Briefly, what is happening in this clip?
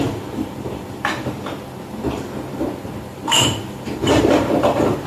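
Dishwasher's wire upper rack, loaded with dishes, being handled and fitted back onto its rails.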